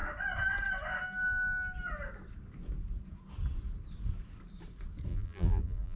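A rooster crowing: one drawn-out call of about two seconds that holds its pitch and drops at the end. A dull knock comes about five and a half seconds in.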